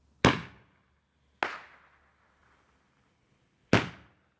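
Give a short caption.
Fireworks going off.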